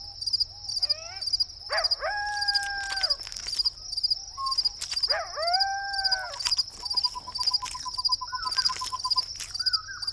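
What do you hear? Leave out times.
Coyotes howling in repeated rising-and-falling calls, over a steady, fast-pulsing chorus of crickets.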